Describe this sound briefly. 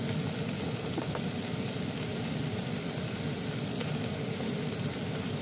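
Sliced bolete mushrooms frying in oil in a pan, a steady sizzle.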